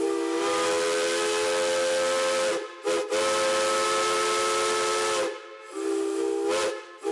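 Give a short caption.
Steady hiss of steam from a standing steam locomotive.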